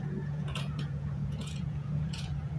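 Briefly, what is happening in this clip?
Kittens play-fighting on a woven rag rug: faint, irregular scratchy ticks of paws and claws on the fabric over a low steady hum.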